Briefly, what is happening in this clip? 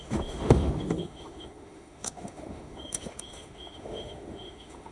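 A leopard feeding on a porcupine: scattered crunching, knocking and rustling as it bites and tears, with quills rattling.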